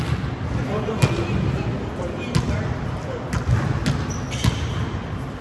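Volleyball being served and played: about six sharp smacks of hands and arms striking the ball, spaced about a second apart, echoing in a large gym, over the chatter of players' voices.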